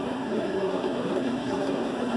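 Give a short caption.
Steady electrical hum with a background hiss, unchanging and without any distinct events.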